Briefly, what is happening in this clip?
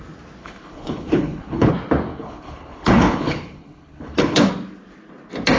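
Sharp metal knocks on the aluminium floor bracing of a jon boat, about eight irregular strikes, each with a short ring after it, while a rivet is being set to tie a vertical support to the floor.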